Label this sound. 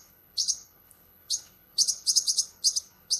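leafbird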